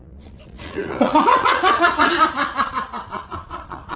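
A person laughing hard: a long run of quick, rhythmic ha-ha bursts that starts about a second in and slowly tails off.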